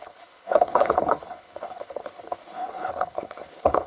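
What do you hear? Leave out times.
Muffled underwater knocks and clicks as a speargun.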